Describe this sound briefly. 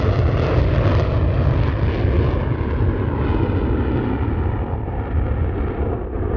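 The twin General Electric F414 turbofans of a Boeing EA-18G Growler on full afterburner, lifting off from a touch-and-go and climbing away.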